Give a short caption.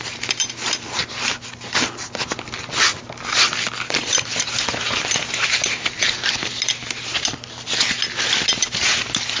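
A buckle being worked over and over: irregular sharp clicks and clinks with rustling between them.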